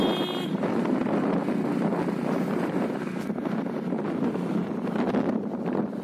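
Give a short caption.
Wind buffeting the microphone with road and engine noise from a two-wheeler riding at speed.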